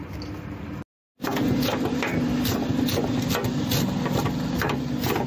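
A knife chopping mint and coriander leaves on a wooden board, in sharp chops about three times a second, over a steady low machine hum. The chopping starts after a short break in the sound about half a second in.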